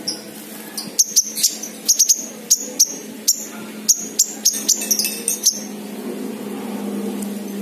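King konin sunbird giving a quick, uneven run of about fifteen short, sharp, high chip calls, starting about a second in and stopping about five and a half seconds in.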